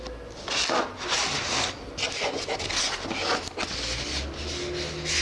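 A cardboard box being handled and slid across a table: several short rubbing and scraping strokes of hands and cardboard.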